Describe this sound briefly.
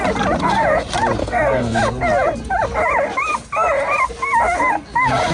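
Puppies whimpering and squealing.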